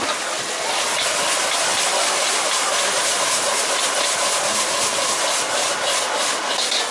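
Noodles sizzling in hot oil in a wok over a gas burner while a metal spatula scrapes and tosses them; the sizzle grows louder about half a second in. Near the end, three quick sharp clacks of metal on the wok.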